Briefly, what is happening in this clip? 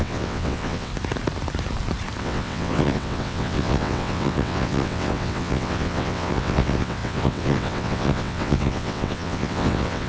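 Heavy rain falling steadily, with a dense spatter of close drop hits.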